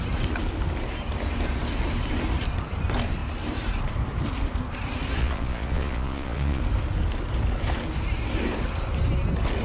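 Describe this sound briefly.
Wind buffeting the camera microphone over the rumble of a downhill mountain bike's tyres rolling on a dirt trail, with a few sharp clicks and knocks from the bike along the way.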